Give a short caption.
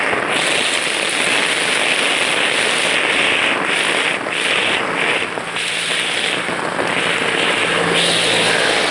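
Heavy rain pouring down onto a wet paved road and roadside trees, a loud, steady hiss.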